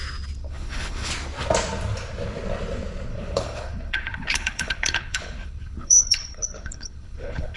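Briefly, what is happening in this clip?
Hand tools on an engine: irregular metal clicks, clinks and short scrapes as timing locking pins are fitted, with ratchet wrench clicking.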